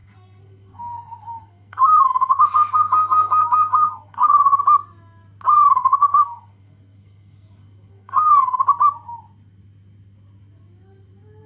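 Zebra dove (perkutut) cooing: a soft opening note, then a long rolling coo of quick pulses lasting about two seconds, followed by three shorter pulsed coos. A steady low hum runs underneath.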